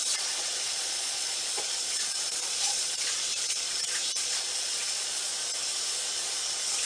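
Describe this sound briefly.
Water running steadily from a bathroom sink faucet and splashing over hands that rinse and squeeze a makeup sponge in the stream.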